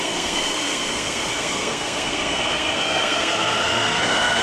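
Long Island Rail Road M-9 electric multiple-unit train pulling away, its traction motors giving a slowly rising whine over the rumble of the cars as it gathers speed. A short hiss cuts in near the end.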